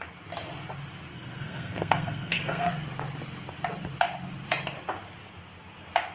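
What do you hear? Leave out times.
Wooden spatula stirring boiled potato into a spiced onion-and-pea mixture in a non-stick pan, with irregular knocks and scrapes of the spatula against the pan.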